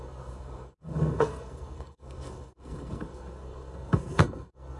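Scraping and bumping of a soft-sided wheeled suitcase being dragged out from under a bed, with two sharp knocks a little after four seconds in, over a steady low hum.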